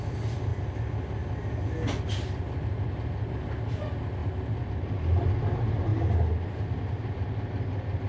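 Cummins ISL9 diesel engine of a 2011 NABI 40-foot transit bus heard from on board, running with a steady low rumble that swells louder for about a second and a half midway as the bus pulls harder. A couple of brief hisses sound in the first half.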